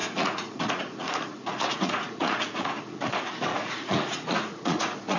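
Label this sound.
hand slaps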